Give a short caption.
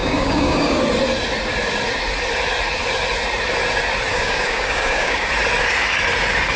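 An LNER InterCity 225 train (Class 91 electric locomotive 91130 with Mk4 coaches and driving van trailer 82225) passes through at speed.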